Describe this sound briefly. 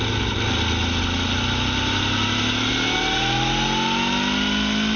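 Aprilia Tuono V4 R's V4 engine on a full titanium Akrapovic Evo exhaust with carbon fibre can, ridden at speed, its exhaust note falling and rising as the throttle is eased and opened.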